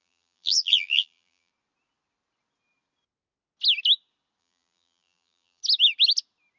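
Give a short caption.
A vireo singing.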